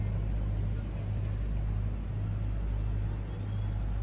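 Steady low engine drone of road traffic, with a constant hum and no break.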